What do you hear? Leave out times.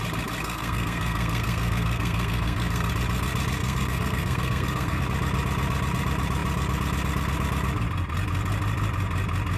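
Ford 7.3-litre V8 diesel cold-starting in about 10° weather without its block heater plugged in.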